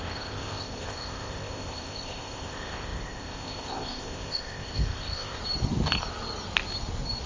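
Outdoor street ambience from a walking handheld camera: a steady low rumble of wind and handling on the microphone, with faint high repeated chirping. Two short knocks come about five and a half and six and a half seconds in.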